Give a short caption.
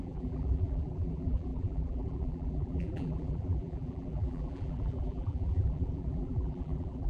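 Steady low rumble of heavy demolition machinery working on the viaduct, heard through a closed office window.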